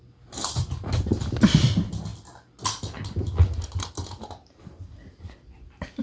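A Morkie puppy chewing, mouthing and knocking around a small hard plastic toy: rapid clicking and clattering with scuffling, in two long spells, then a few sharp clicks near the end.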